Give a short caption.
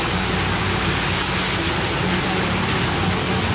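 Motorboat engine running under a loud, steady rush of water and wind noise, with voices faintly mixed in.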